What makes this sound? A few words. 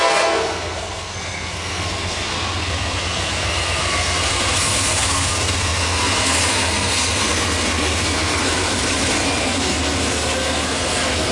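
freight train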